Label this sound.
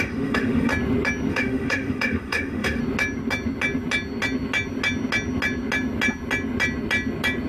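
hammer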